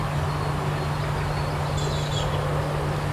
Hurdcott, Winterbourne, UK - 030 Sewage Works drone